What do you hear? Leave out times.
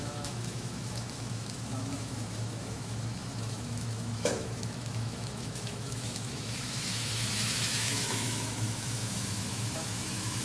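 Lobster sizzling on a steel teppanyaki griddle.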